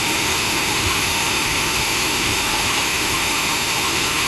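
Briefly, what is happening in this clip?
Large sawmill band saw running and sawing through a teak log fed on its carriage.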